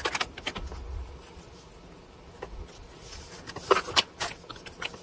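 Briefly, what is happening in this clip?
Paper mini journal slid and turned on a cutting mat.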